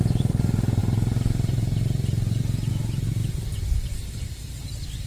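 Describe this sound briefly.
A motor vehicle, most like a motorcycle, passing by.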